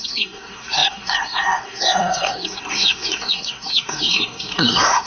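Young native chicken chicks peeping, a steady stream of short, high chirps that slide downward, with a few lower, longer calls mixed in. A louder burst of noise comes near the end.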